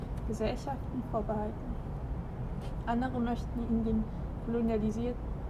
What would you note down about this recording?
The reading group "Lesegruppedololn" reads texts dealing with colonialism and its consequences in public space. The places where the group reads are places of colonial heritage in Berlin. The Text from Stuart Hall „When was postcolonialism? Thinking at the border" was read on the rooftop oft he former „ Afrika Haus“ headquarters of the German Colonial Society.